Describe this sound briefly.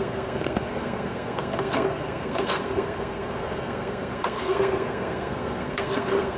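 Metal spoon scraping and clinking against the side of a metal saucepan as thick cheese sauce is poured out onto macaroni in a foil pan.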